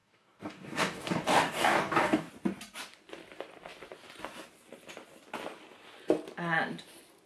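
Rustling and light knocks as a black leather handbag is pulled out and handled on a table, mixed with a woman's voice murmuring. It starts after a silent gap of under a second.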